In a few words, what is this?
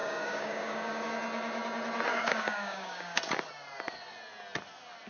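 Nerf blaster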